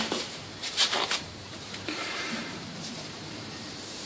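A sharp click at the start, then a few short, soft handling sounds about a second in, from nitrile-gloved hands handling the chuck and olive-wood workpiece on the stopped lathe; otherwise faint room tone.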